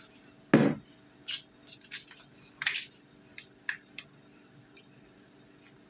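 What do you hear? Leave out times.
Plastic food packaging being handled: short crinkles and rustles with scattered clicks as a squeeze pouch is worked over the food.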